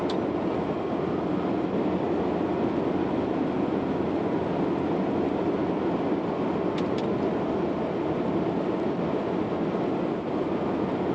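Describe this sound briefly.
Car travelling at road speed: a steady, even rush of tyre and wind noise with no change in pace, with a few faint ticks.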